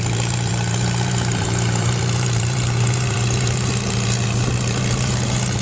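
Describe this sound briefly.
Wind buffets the microphone over tractor engines in the background.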